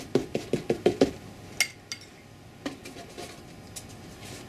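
A bristle paintbrush dabbing tea stain onto a stretched canvas: a quick run of light taps, about six a second for the first second and a half, then a sharper click and a few scattered ticks.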